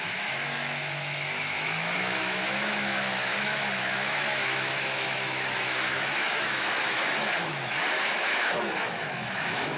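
Modified pulling tractor's engine under full power as it drags the sled, its pitch climbing and then holding over a loud roar. About eight seconds in the sound breaks into a harsher burst and the engine pitch falls away as the run ends in the crash.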